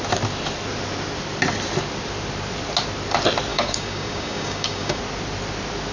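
Magnetic pen tapping and clicking against the plastic screen of a Tomy Megasketcher drawing board: scattered sharp little taps, most of them bunched together in the middle, over faint room hiss.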